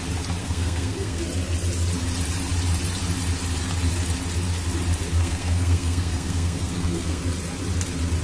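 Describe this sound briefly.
Semolina-and-potato dough rings deep-frying in a kadhai of oil, a steady even sizzle. A steady low hum runs underneath and is the loudest part.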